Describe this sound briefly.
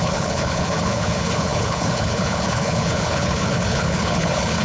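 Combine harvester running steadily while harvesting, a dense engine-and-machinery hum that grows slowly louder.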